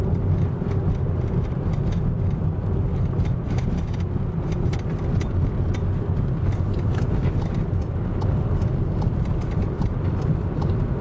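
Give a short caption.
Car driving heard from inside its cabin: a steady low engine and tyre rumble over a snowy road.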